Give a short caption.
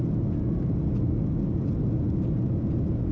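Steady cabin roar of a Boeing 737-700 in flight, heard from a window seat beside the wing: the CFM56-7B engines and rushing airflow as an even, low noise that does not change.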